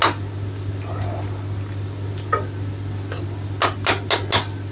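Sharp knocks of a kitchen knife striking a chicken thigh bone and the glass cutting surface beneath it: one just after the start, then a quick run of four about four seconds in. A steady low hum runs underneath.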